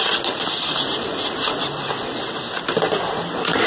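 Printed card faintly rustling as it is handled, with a few soft clicks and taps as it is pressed flat on the tabletop.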